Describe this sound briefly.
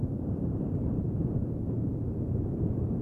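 Honda Africa Twin XRV750's V-twin engine running steadily on the move, mixed with wind rumble on the microphone.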